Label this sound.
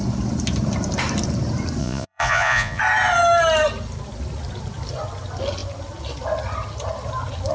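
animal call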